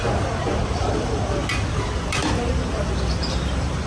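Metal cookware clinking a few times: once at the start, once about one and a half seconds in, and twice in quick succession just after two seconds, over a steady low rumble.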